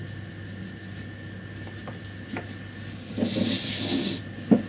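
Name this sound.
paintbrush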